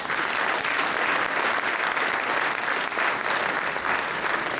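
Audience applauding in a hall: a dense, steady clapping that sets in abruptly and eases slightly near the end.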